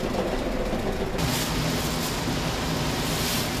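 Dried-bonito shaving machine running with a steady hum; about one and a half seconds in, a loud hiss joins it as its blades shave the fish into thin flakes.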